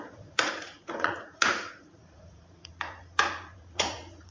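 Metal spoon scraping and clinking against a ceramic bowl while stirring a thin flour-and-water paste smooth, about five separate strokes.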